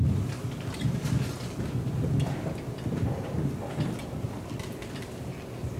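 Handling noise from a handheld microphone being passed to the next speaker: irregular low rumbles and bumps, with a few faint clicks.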